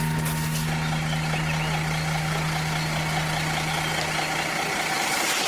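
Safari vehicle's engine idling, a steady, even hum that fades out about five seconds in, with a short sharp knock just before the end.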